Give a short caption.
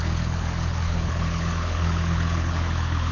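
Massey Ferguson 253 tractor engine running steadily while the tractor pulls a box blade in circles over loose soil.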